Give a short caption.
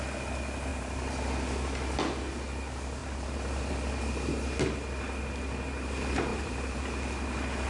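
An engine running steadily with a low rumble and a steady whine, with a few sharp knocks now and then.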